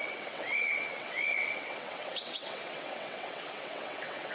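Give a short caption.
Several songbirds chirping and calling.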